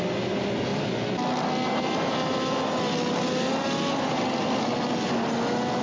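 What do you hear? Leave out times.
Motorcycle engine running while riding, its revs rising and falling gently and never dropping to idle, over a steady rush of noise.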